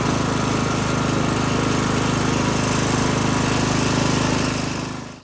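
Poulan riding lawn mower's engine running steadily with a fast, even pulsing. The sound cuts off shortly before the end.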